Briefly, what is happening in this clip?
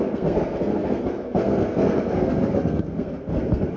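Kerala temple fireworks (vedikettu): a dense, continuous barrage of firecrackers going off in rapid succession, merging into a rumble.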